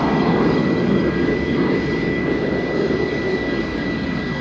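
Jet aircraft engine noise: a steady rushing with a thin high whine held on one note, and a lower tone that slowly falls in pitch as the sound gradually fades.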